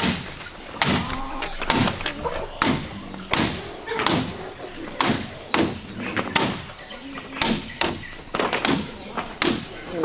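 A machete striking bamboo again and again, more than a dozen sharp knocks at roughly one a second, as bamboo is cut and fitted for a fence.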